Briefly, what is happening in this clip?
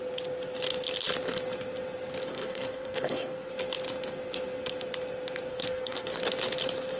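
Thin plastic packaging crinkling and tearing in irregular bursts of rustles and crackles as a small item is worked out of its plastic bag.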